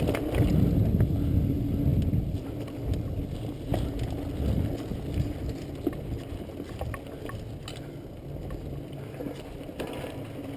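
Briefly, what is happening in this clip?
Mountain bike riding over a dirt singletrack.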